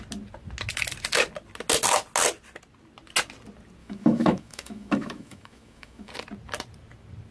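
Adhesive tape pulled off the roll of a desktop tape dispenser in several quick, loud rips about a half to two seconds in, followed by softer crackles and taps of the tape being torn and handled.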